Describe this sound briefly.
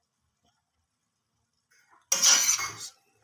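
Metal spoon scraping and knocking against a stainless steel pot as boiled rice is mixed with fried vegetables and black pepper.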